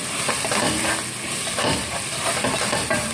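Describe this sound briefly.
Wooden spatula knocking and scraping as onions and spices are stirred in a pot.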